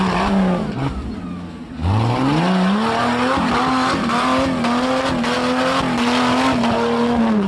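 Off-road 4x4 vehicle's engine revving. It dips, then about one and a half seconds in climbs sharply and is held at high revs for about five seconds before easing off near the end.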